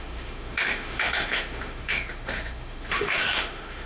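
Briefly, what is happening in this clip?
Small hard objects being handled.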